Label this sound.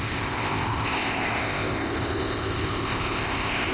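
vehicle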